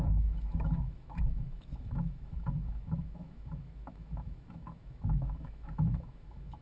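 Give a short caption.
Sea water sloshing and splashing against a kayak's hull, with irregular small knocks and clicks from handling on board.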